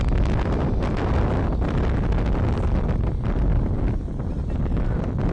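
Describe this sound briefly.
Wind buffeting the microphone of a camera on a moving motorbike, in loud irregular gusts, with the bike's engine and road noise running underneath.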